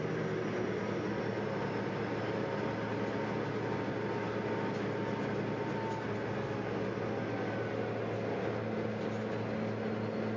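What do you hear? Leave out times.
Engine drone of the Austal high-speed ferry Gao Ming under way, heard inside the passenger cabin: a steady hum with several held tones.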